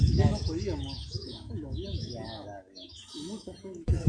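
Indistinct voices talking in the background, fading away over the first three seconds, with birds chirping in short high calls throughout.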